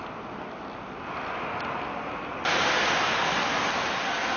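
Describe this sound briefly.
City street traffic noise, a steady rush of passing cars.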